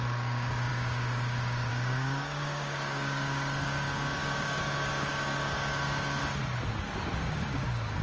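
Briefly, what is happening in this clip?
Clark Michigan 75A wheel loader's two-stroke Detroit Diesel engine running.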